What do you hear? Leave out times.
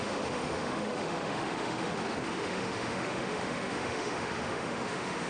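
Street traffic: vehicle engines and tyre noise running steadily.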